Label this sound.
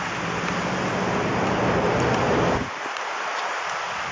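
wind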